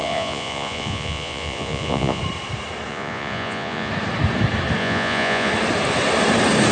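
Train noise at a station platform: an Elizabeth line Class 345 electric train moving out, then a Great Western Railway Class 800 approaching with its running noise growing steadily louder. Its horn begins to sound right at the end.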